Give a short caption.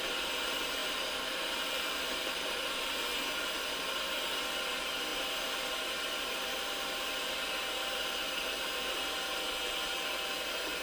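Electric hand mixer running at a steady speed, its beaters whisking cake batter in a glass bowl.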